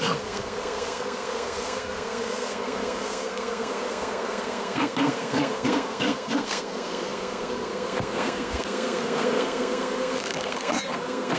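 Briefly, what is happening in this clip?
Mass of honeybees buzzing steadily around open hives.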